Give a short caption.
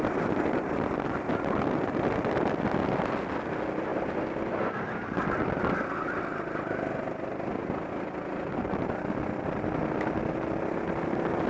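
Go-kart engine heard from a camera on the kart, its note climbing slowly as it accelerates and dropping again several times as it laps, under a heavy rush of wind and road noise.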